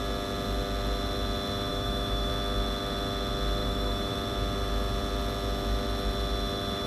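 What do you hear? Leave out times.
Steady electrical hum with a faint high whine from the powered stepper-motor test bench, unchanging throughout.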